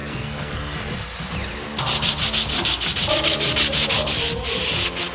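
Hand sanding a plywood board with a sheet of sandpaper: quick back-and-forth rasping strokes, several a second, starting a little under two seconds in.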